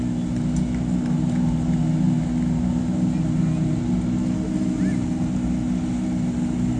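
Rally car engines idling steadily, a constant low hum, with spectators chatting.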